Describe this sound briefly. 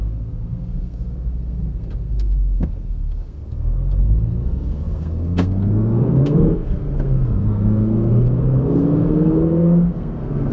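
Audi S1's turbocharged four-cylinder engine heard at its twin tailpipes, revved several times while standing, each rev falling quickly back down.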